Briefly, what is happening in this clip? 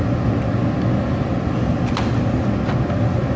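Steady low mechanical hum in the background, with a few faint scattered clicks and taps as small metal barbed hose fittings are picked up and set down on a table.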